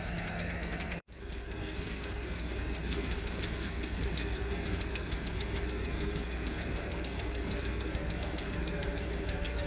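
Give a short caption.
A Class 56 diesel locomotive's V16 engine running steadily with a low hum.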